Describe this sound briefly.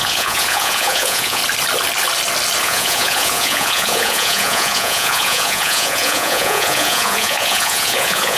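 Bathroom sink tap running steadily, the stream splashing over a small wet puppy and into the basin.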